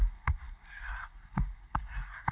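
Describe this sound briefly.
Footsteps on a snowy trail.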